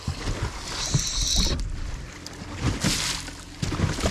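Water slapping and knocking against a boat's hull, with wind noise, while a hooked walleye is played on a spinning rod. The spinning reel gives a short high whir about a second in.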